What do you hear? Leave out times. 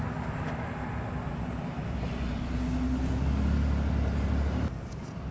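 Cab-interior sound of a Ram 5500's Cummins turbo-diesel engine and road noise while driving, a steady low drone and rumble.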